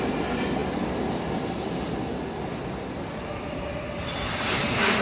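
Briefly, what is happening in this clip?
R32 subway train pulling out of the station: steel wheels rumbling and squealing on the rails as it moves away.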